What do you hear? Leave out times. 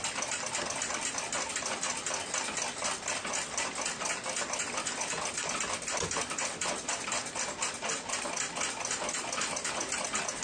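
Ansonia crystal regulator clock with an open Brocot escapement ticking in a steady, rapid beat, freshly cleaned and oiled and running well.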